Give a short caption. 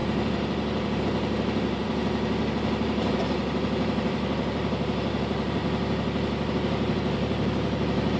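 Steady engine and road noise heard inside the cab of a truck on the move.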